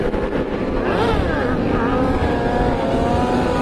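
Sport bike engines running, with one bike revving up and back down about a second in.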